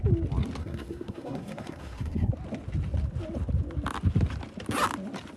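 Domestic pigeons cooing inside a cardboard shipping box, with a few short bursts of cardboard rustling as the box's flaps are handled, the loudest about five seconds in.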